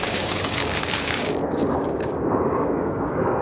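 Paper burger wrapper rustling and crinkling for about the first second and a half, over a steady low roar of a passing airplane that continues throughout.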